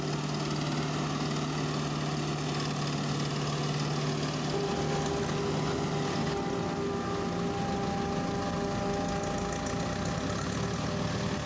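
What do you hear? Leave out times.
Engines of a forage harvester and a tractor running steadily while the harvester chops maize into the tractor's trailer, a constant machine drone with a steady hum.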